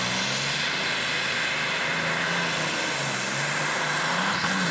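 Modified pulling tractor's engine running at full power under load as it drags the weight sled down the track. A high whine climbs in pitch over the first second, holds steady, then dips briefly near the end.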